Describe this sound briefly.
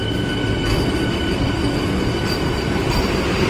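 Vande Bharat Express electric multiple-unit train rolling slowly out of the station past the platform. Its wheels rumble over the track with scattered clicks, under a steady high whine.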